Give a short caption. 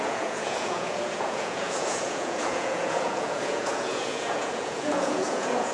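Indistinct voices of people talking in a busy indoor public space, a steady general hubbub.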